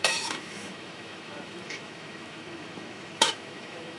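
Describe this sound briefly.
A serving spoon scraping and clinking against a metal cooking pot and a plate as cooked biryani rice is dished out: about seven scattered clinks.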